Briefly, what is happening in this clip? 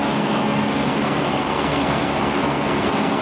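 Cabin noise of a Cessna 172 in cruise flight, heard from inside the cockpit: the piston engine and propeller running at a constant setting, mixed with airflow, as one loud, even drone with steady low tones.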